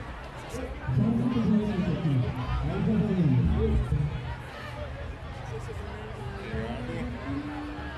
Gravação da Manifestação 15M - Contra Cortes na Educação Pública Brasileira e contra a Reforma da Previdência. Gravação do momento em que os manifestantes ocupam a avenida Paulista. Gravado com Zoom H4n - Mics internos - 120°
Reconding of 15M Public act against expense cut in education proposed by Jair Bolsonaro and against the Social Security Reform presented by Paulo Guedes. Recording of the moment of occupation of the avenue by the protesters. Recorded on Zoom H4n - Internal Mics - 120º